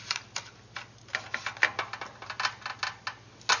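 Decoupage paper being handled and pressed down by hand: faint, irregular little crackles and taps, over a low steady hum.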